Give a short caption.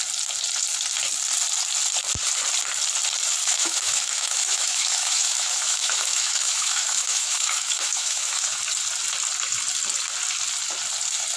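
Oil sizzling steadily in a clay pot as curry leaves, green chillies, dried red chillies and chana dal fry in it, with scattered sharp ticks as a wooden spatula stirs the mix. It is the tempering stage, frying the spices and dal in hot oil.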